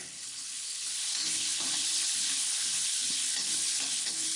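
Carrot pieces frying with spices in oil in a metal kadhai: a steady sizzle that swells in the first second. A metal spatula stirs and scrapes the pan, clinking against it about five times.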